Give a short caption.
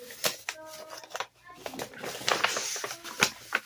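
Packaging being torn open and rustled by hand as a mailed package is unwrapped: irregular rustling and ripping.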